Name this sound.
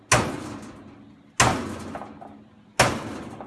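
hammer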